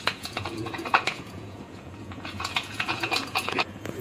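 A raw egg with ground black pepper being beaten in a plastic tub with a utensil: quick, irregular clicks and taps against the tub, in two spells, stopping a little before the end.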